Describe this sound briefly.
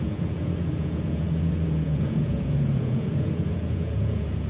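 LiAZ-5293.54 low-floor city bus heard from inside the passenger cabin while moving.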